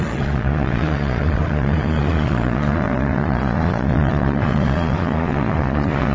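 Steady wind rumbling on the microphone out on open water, a low, even noise with no distinct events.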